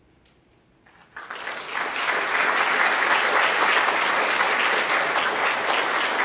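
Audience applauding. After a hushed moment with a couple of lone claps, full applause breaks out about a second in and holds steady.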